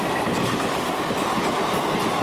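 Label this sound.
train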